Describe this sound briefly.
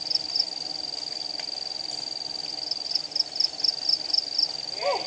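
Dense buzzing hum of a swarm of giant honey bees (Apis dorsata) around a nest being harvested, with a high, steady insect whine over it broken by repeated runs of quick chirps.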